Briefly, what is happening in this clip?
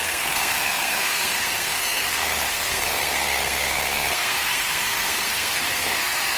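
Electric drill with a long 400 mm bit boring down into a concrete wall footing.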